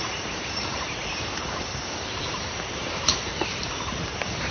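Tropical forest ambience: a steady high-pitched insect drone with a few faint bird chirps, and one sharp click about three seconds in.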